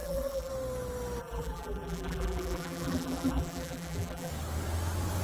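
Boat engine running: a steady low drone with a whine that falls slowly in pitch over the first three seconds or so, as the engine eases off.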